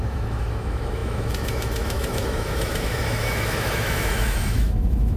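Cabin noise of a Chevrolet pickup driving on a snowy runway: a steady engine and tyre rumble under a rushing hiss that cuts off sharply near the end, with a quick run of ticks about two seconds in.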